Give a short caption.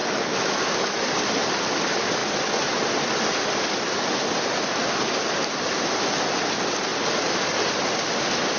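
Small waterfall: white water cascading over boulders in a mountain stream, a steady, even rush with no breaks.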